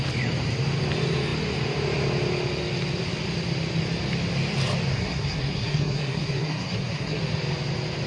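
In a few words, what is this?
engine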